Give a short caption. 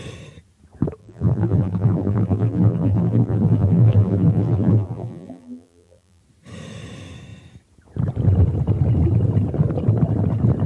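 Scuba diver breathing through a regulator underwater: a short hiss of each inhalation through the demand valve.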